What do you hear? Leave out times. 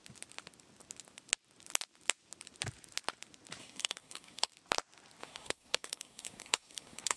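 Small campfire of split wood and kindling shavings crackling, with many sharp, irregular pops and snaps.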